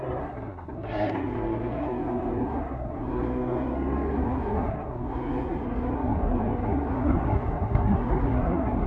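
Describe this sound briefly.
BMW R1150RT-P police motorcycle's flat-twin boxer engine, heard from the rider's seat, pulling away and revving up through the gears in four rising steps, each broken off by a shift.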